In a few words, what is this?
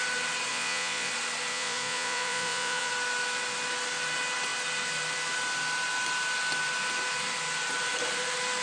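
electric blower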